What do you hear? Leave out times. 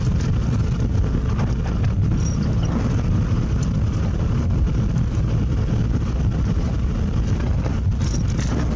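Steady low rumble of a vehicle driving along a paved road: engine and tyre noise heard from on board.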